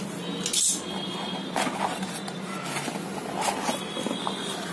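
Scissors cutting through the seal sticker on a small cardboard box: a short, sharp scrape about a second in, then a couple of clicks and a soft rustle as the cardboard flaps are pulled open.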